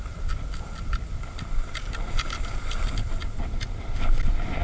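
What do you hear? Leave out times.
Cross-country skiing on a groomed track: wind buffeting the microphone, with skis sliding on snow and scattered clicks and scrapes from skis and poles.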